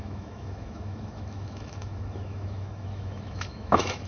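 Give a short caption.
Small scooter engine running with a steady low hum while the throttle grip is worked by hand.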